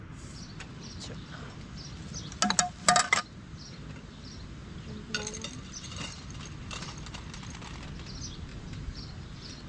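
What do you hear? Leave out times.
Small glass tea glasses clinking against each other and a tray as tea is poured and served.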